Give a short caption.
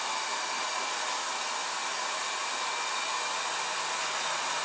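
Honey extractor spinning frames of honeycomb: a steady motor whine over an even hiss, unchanging throughout.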